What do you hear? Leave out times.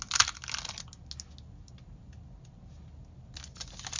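Foil wrappers of Yu-Gi-Oh booster packs being torn open and crinkled by hand, in several spells of crackling and tearing with short pauses between.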